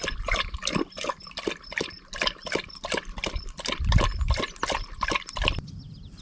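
Dog lapping water from a plastic bowl: quick, even wet laps, about four or five a second, that stop about a second before the end.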